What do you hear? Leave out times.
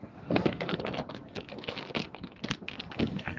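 Wind buffeting the microphone in uneven gusts while riding along on an electric scooter.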